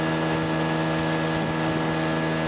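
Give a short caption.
Boat's outboard motor running at a steady cruising speed, heard from aboard as a constant-pitched drone over a steady rush of water and wind.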